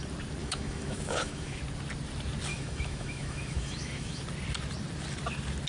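Small fruits being picked by hand off a leafy branch: about five sharp snaps spread over several seconds with light leaf rustle, over a steady low outdoor rumble.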